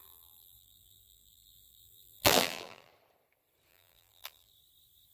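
A single rifle shot about two and a half seconds in, sharp and loud with a short dying tail: a check shot fired after scope adjustments while zeroing the rifle. Crickets chirr steadily in the background.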